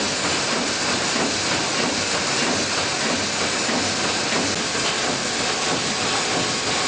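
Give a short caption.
Steam tug S.S. Styrbjörn's 1910 Götaverken reciprocating steam engine running steadily in its engine room, with a continuous hiss of steam.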